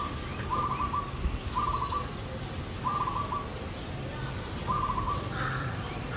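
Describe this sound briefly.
A bird calling outdoors.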